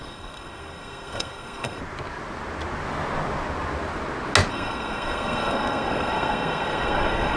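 Snips cutting through the plastic on the back of a car front grille, with one sharp snap about four and a half seconds in. A rushing background noise swells in the second half.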